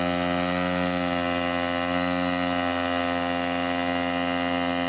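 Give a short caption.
Hybrid multirotor in a steady hover, its 60 cc petrol engine running at constant speed under the whir of its propellers. The drone holds one steady pitch throughout.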